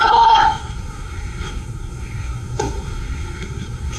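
A boy's kiai: one short, high shout that rises and falls in pitch. A light thud follows near the end.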